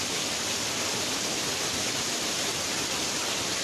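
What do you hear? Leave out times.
Heavy rain falling and pouring off roof edges in streams: a steady, even hiss with no thunder.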